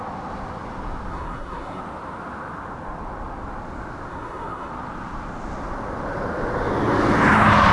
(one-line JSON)
{"title": "houtribdijk: parkstreifen - the city, the country & me: parking lane", "date": "2011-07-06 14:38:00", "description": "traffic noise\nthe city, the country & me: july 6, 2011", "latitude": "52.61", "longitude": "5.44", "altitude": "1", "timezone": "Europe/Amsterdam"}